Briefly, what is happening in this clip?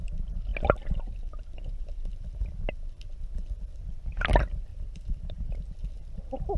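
Muffled underwater noise picked up by a GoPro held below the surface beside a kayak.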